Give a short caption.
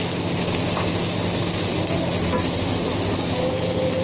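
Vegetables sizzling steadily as they stir-fry in hot oil in a stainless steel kadhai, with a wooden spatula scraping through them and tapping the pan a few times.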